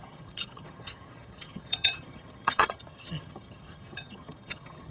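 Close-up eating sounds: chewing and mouth smacks, with light clinks of utensils against dishes. One ringing clink comes about two seconds in.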